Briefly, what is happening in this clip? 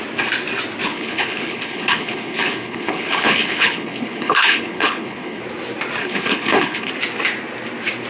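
Empty plastic bottle crinkling and clattering on a tile floor as a puppy paws, pushes and chews it: irregular clicks and knocks.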